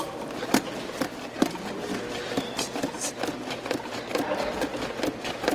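Chest compressions on a hard plastic CPR training manikin: the manikin's chest clicks and knocks with each push, in a steady rhythm of about two a second.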